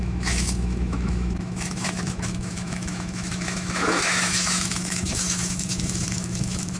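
Plastic cling wrap crinkling faintly as it is pulled over and rolled around a sandwich roll, with a longer stretch of crinkling about three and a half to five and a half seconds in.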